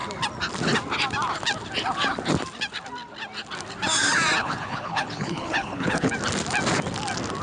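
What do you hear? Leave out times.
Greylag geese honking at close range, many short calls overlapping as the flock calls over one another.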